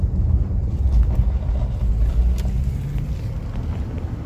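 Low, steady vehicle rumble heard from inside a car rolling slowly through a parking lot: engine and tyre noise.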